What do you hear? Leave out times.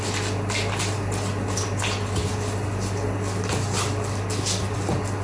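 A deck of tarot cards being hand-shuffled, the cards clicking and slapping against each other in irregular runs.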